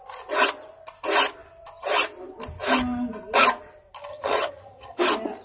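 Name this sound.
file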